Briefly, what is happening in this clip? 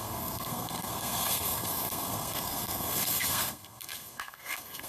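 Spring-loaded metal alligator clips of jumper leads being handled and clamped: scattered light clicks and rattles.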